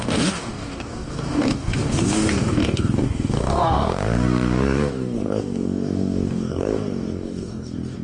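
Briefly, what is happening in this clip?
Honda CR85 two-stroke dirt bike engine being ridden, its pitch rising and falling over and over as the throttle is worked and gears change.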